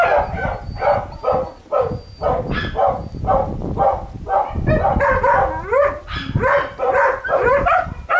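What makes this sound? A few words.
dog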